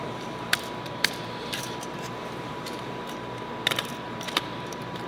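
A hand deburring tool working the rough edges of a cut patch piece, giving scattered light clicks and short scrapes, about ten in all, over a steady faint hum.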